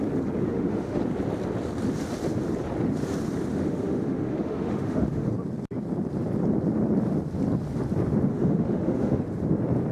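Wind buffeting the microphone aboard a small boat crossing choppy water: a steady, gusting rumble with the wash of the waves under it. The sound cuts out for an instant about six seconds in.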